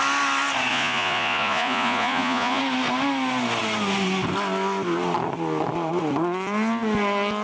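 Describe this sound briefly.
Rally cars driven flat out on a tarmac stage, one after another, engines revving high and dropping repeatedly through gear changes and lifts, with tyre squeal as they corner.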